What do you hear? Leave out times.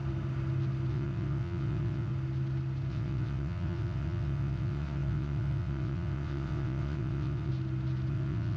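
Robin DR400 light aircraft's piston engine and propeller droning steadily in flight, heard from inside the cabin.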